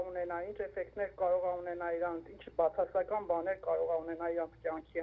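Speech: a woman talking.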